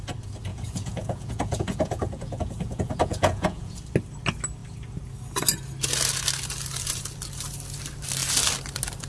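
Metal clinks and knocks from a car's rear shock absorber being worked free of its mounts and handled, many in the first four seconds, followed by longer rustling scrapes.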